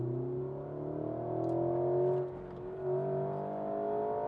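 Porsche Macan's engine and sport exhaust accelerating hard, heard from inside the cabin. The engine note rises, dips at an upshift about two and a half seconds in, then climbs again.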